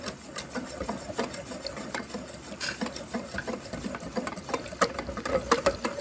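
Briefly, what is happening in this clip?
Kutsinta batter being stirred fast in a mixing bowl, the utensil making a quick, steady run of clicks against the bowl.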